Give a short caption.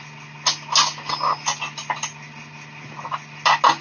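Metal-on-metal clinks and clicks of a wrench and brass fittings as a copper air line is fitted to an air compressor's pump head.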